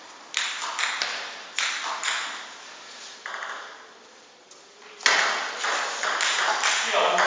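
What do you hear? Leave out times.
Table tennis rallies: the celluloid ball clicking off bats and the table in quick back-and-forth strokes, with short pauses between points.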